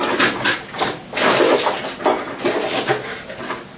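Rummaging for a part: a sharp knock right at the start, then a run of irregular rustles and light clatters of objects and packaging being handled.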